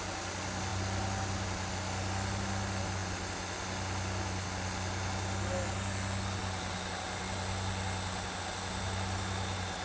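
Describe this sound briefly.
Lamborghini LM002's V12 engine idling steadily, with a steady hiss of air drawn into the throttle bodies. The hiss is being compared bank by bank to synchronise the throttles.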